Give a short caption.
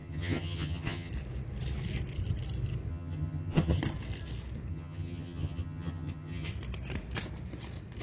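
Hard plastic parts of a toy phone clicking, rattling and scraping as the case is pried apart by hand. Irregular small clicks throughout.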